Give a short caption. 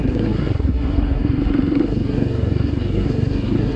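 Yamaha Raptor 700R sport quad's single-cylinder four-stroke engine running steadily while trail riding.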